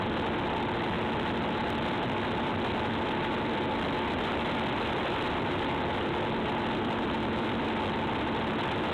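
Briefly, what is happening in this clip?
Motorcycle engine running at cruising speed under a loud, constant rush of wind and road noise.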